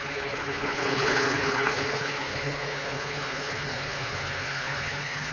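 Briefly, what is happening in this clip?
Multirotor agricultural spraying drone hovering and flying low over a paddy field while spraying, its rotors making a steady buzzing hum with voices in the background.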